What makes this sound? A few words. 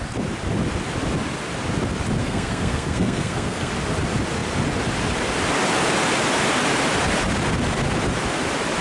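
sea lion pup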